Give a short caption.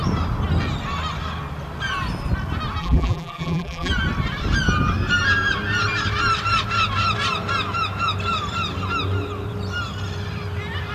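Mute swan cygnets peeping: a continuous, rapid chatter of short high chirps, over a low rumble.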